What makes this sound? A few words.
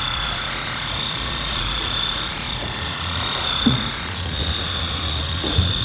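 hair clipper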